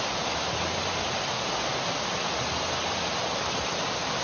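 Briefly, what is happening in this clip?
Steady rush of a small creek cascading over rocks and logs at a crossing, with a faint low engine hum from the pickup coming and going underneath.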